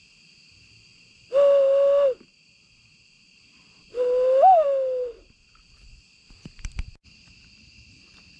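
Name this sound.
shotgun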